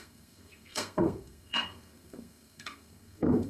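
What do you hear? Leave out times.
Knocks and clinks of a glass wine bottle and a metal goblet being handled and set down on a wooden table.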